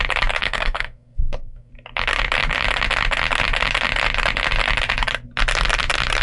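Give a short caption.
Fast typing on a Leobog Hi98 mechanical keyboard with Leobog Barbie linear switches and PBT Cherry-profile keycaps: a dense, continuous run of keystrokes broken by several short pauses.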